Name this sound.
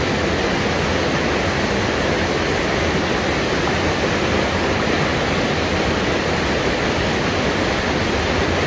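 rushing noise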